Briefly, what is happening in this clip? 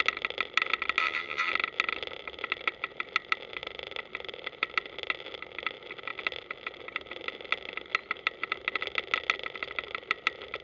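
Motorboat engine idling steadily, with a fast, dense ticking rattle over its hum.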